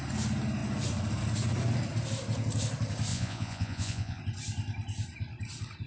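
Plastic trigger spray bottle spritzing liquid fertilizer onto plant leaves: a short hiss with each squeeze, about two a second. Under it runs a low engine rumble, loudest about one and a half seconds in.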